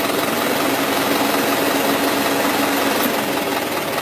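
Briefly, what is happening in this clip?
Car engine idling steadily, heard from inside the cabin.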